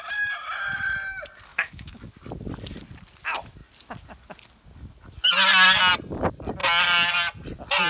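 White domestic goose honking at close range, warning off a person in defence of the ducks it guards. Shorter calls come near the start, then two long, loud, harsh honks in the second half.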